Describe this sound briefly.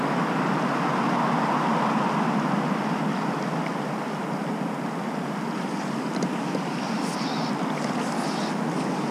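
Steady rush of flowing river water around a wading angler, with wind on the camera microphone.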